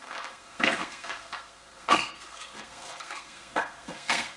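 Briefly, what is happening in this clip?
Split firewood being loaded into a wicker basket.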